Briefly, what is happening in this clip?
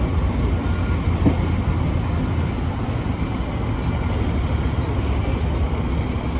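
Bus engines and road traffic rumbling steadily at a bus station.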